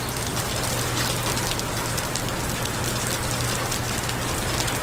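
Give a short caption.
Steady rain falling onto a wet paved surface and its puddles, under a steady low hum.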